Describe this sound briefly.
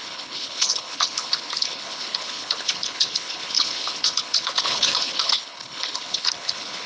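Typing on a computer keyboard: irregular runs of short, sharp keystroke clicks with brief pauses between them.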